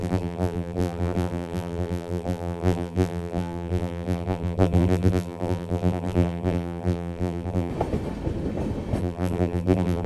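Passenger train wheels clacking over rail joints and points, heard at the open door of a moving coach, with many sharp clicks over a low rumble. The rumble grows louder near the end as the coach rolls onto a steel truss bridge.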